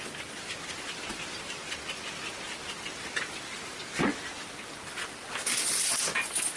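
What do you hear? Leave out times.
Dog-grooming sounds: a hand tool scratching through a West Highland White Terrier's coat.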